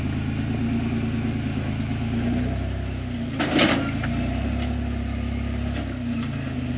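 Rock buggy engine running at low revs while crawling over boulders, with small throttle changes. A single short, loud knock sounds about halfway through, the loudest moment.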